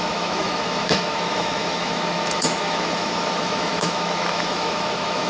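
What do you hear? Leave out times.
Small 3D-printed plastic parts clicking and snapping as they are popped off and set down on a flexible steel 3D-printer build plate.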